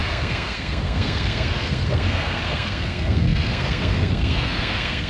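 Wind buffeting the microphone over a steady low rumble, with a hiss that swells and fades about once a second.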